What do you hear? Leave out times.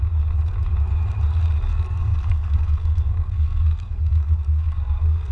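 Steady low rumble inside a car driving on a snow-covered road, from engine, tyre and wind noise.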